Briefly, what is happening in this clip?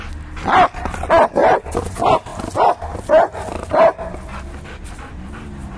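Rottweiler barking up at a cat in a tree, in bursts of high-pitched yelping barks. A thin, steady whine is held between the bursts.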